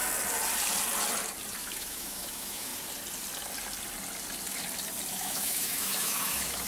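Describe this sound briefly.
Water running from a shampoo-bowl sprayer hose onto hair and into the sink.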